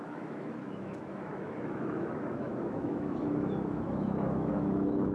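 A distant engine hum that grows steadily louder and peaks near the end.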